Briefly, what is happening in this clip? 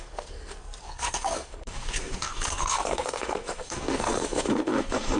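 Chalky white carbonate ice being bitten and chewed close to the microphone.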